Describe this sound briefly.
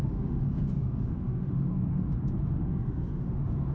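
2022 BMW 230i's turbocharged four-cylinder exhaust and road noise while cruising, heard from the rear of the car: a steady low drone.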